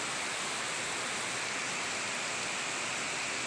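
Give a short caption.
Heavy rain pouring down in a loud, steady, unbroken hiss.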